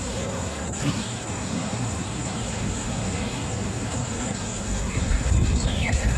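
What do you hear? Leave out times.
Outdoor ambience.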